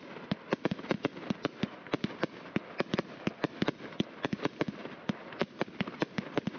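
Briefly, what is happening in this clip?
A consumer 1.4G firework cake firing.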